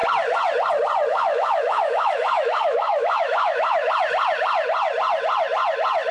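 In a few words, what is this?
megaphone siren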